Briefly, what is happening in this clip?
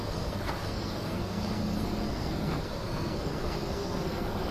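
Steady low rumble of a large vehicle's engine running.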